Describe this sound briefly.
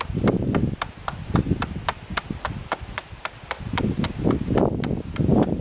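Small carving axe chopping a wooden spoon blank on a chopping block.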